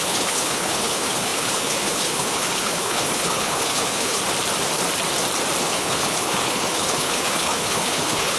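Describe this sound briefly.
Steady rain: an even hiss of many falling drops, unchanging in level throughout.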